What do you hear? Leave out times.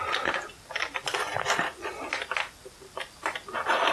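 X-Acto hobby knife cutting packing tape on a cardboard box: faint scratching strokes of the blade with small clicks and taps of cardboard and plastic tabs, coming in short clusters.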